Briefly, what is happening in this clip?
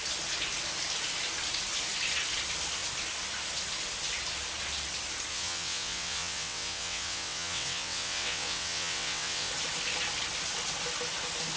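Shower spray running steadily, an even hiss of falling water.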